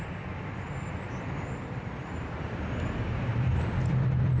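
Low, steady diesel engine rumble of an unseen approaching locomotive, growing louder from about three seconds in.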